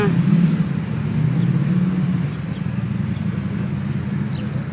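Steady low rumble of road traffic, with a few faint high chirps.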